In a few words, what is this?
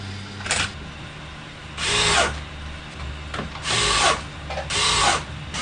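cordless drill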